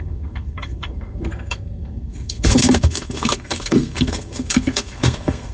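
Handling noise of a fish being unhooked and a fishing line and hook being worked by hand: scattered light clicks, then a burst of rattling clicks about two and a half seconds in, followed by a few sharp taps.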